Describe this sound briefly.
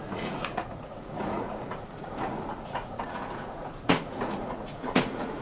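Marbles rolling and clicking in a biscuit-tin lid as a plastic bowl is turned by hand on top of them.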